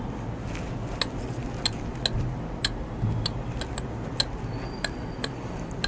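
A series of light, sharp clicks at uneven intervals, about two a second, over a low steady hum.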